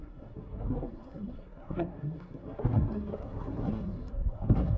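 Wind buffeting the microphone and choppy water lapping against a small boat's hull, an uneven low rumble with a louder rush near the end.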